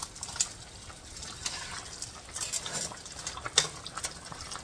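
A wooden spoon stirring chunks of pork and chicken through braising liquid in a pot, giving faint wet sloshing with a few soft spoon knocks.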